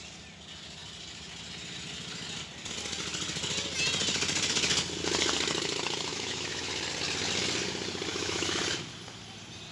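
Diesel locomotive engine running with a steady low throb as it pulls a passenger train away from the station. A louder hissing rush rises about two and a half seconds in and cuts off suddenly near the end.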